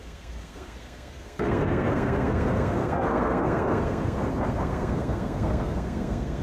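Thunder breaks suddenly about one and a half seconds in and rolls on in a long, swelling rumble over falling rain.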